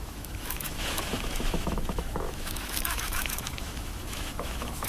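Baitcasting reel being cranked close to the microphone: a run of rapid, dense clicks with rubbing handling noise, starting about a second in, easing off near four seconds and picking up again at the end.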